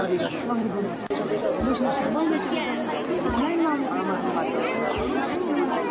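A crowd of many voices speaking aloud at once, overlapping with no single voice standing out: a congregation praying out loud together.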